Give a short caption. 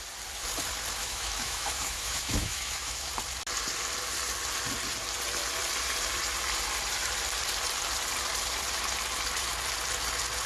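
Pork pieces and green onions sizzling steadily as they stir-fry in a hot frying pan, stirred now and then with a spatula.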